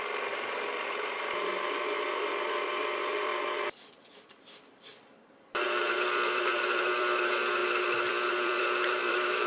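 Electric mixer running steadily with a motor whine as it mixes dry ingredients into a creamed butter-and-sugar cookie dough. It stops a little under four seconds in, and after about two seconds of a few faint knocks it starts up again.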